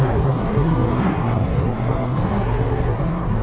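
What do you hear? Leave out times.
Car engines with tuned exhausts accelerating and easing off in a road tunnel, heard from inside a car over steady road noise, the engine pitch climbing and dropping several times through the gears.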